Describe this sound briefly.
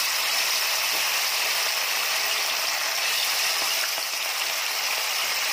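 Cornflour-and-rice-flour-coated chicken 65 pieces deep-frying in hot oil, a loud, steady sizzle.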